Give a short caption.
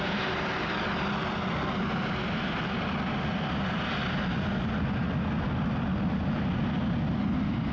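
Jet airliner engines.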